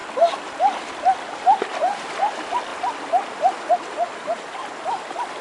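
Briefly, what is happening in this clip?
Shallow stream running and splashing over rocks.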